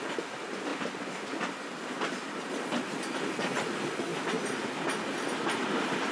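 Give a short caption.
Vintage railway coach running along the line, its wheels clicking over rail joints over a steady rumble of running gear.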